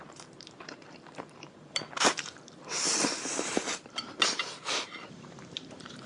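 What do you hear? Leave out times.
Close-miked eating: spaghetti slurped in a few long noisy draws, with chewing, mouth clicks and smacks between them.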